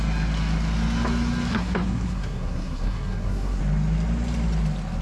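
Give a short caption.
Hägglunds Bv206 tracked carrier driving through mud and water, its engine running steadily with a note that wavers up and down.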